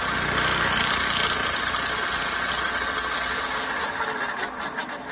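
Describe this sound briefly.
Wood lathe running with a flat file scraping the spinning wooden vessel.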